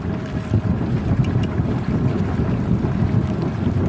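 Wind buffeting the microphone over the steady noise of a boat trolling on open water.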